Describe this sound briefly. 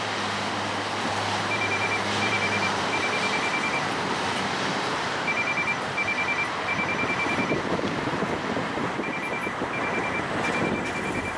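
Dash 8 Q400's two Pratt & Whitney Canada PW150A turboprops at takeoff power during the takeoff roll: a steady engine-and-propeller roar over a low drone. A faint, high, rapid chirping recurs in short runs.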